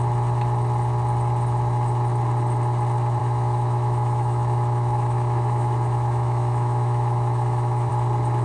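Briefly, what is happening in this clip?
Aquarium pump running with a steady, unchanging low hum and a fainter higher tone over a light hiss.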